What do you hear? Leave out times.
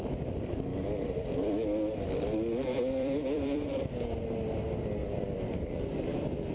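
Motocross dirt bike engine under race load.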